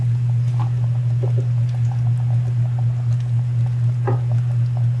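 Pot of bulalo simmering on a stove under a layer of cabbage and pechay: faint ticks and pops over a steady low hum, with one sharper click about four seconds in.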